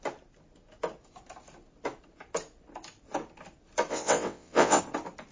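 Scattered light clicks and knocks as a utility knife is worked along a magnetic tool-holder bar in a metal tool-cart drawer. The clicks come quicker about three and a half seconds in.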